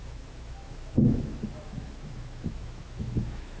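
Handheld microphone handling noise: one sharp low thump about a second in, then two much fainter thumps, over a faint low hum.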